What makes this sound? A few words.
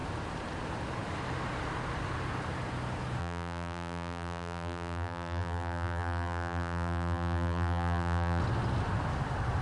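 traffic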